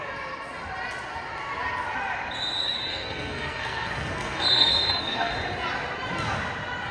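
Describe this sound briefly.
Volleyball being played in a large, echoing gymnasium: ball contacts and footfalls on the hardwood, short referee whistle blasts, and the crowd and players shouting and cheering in two loud surges as points are won.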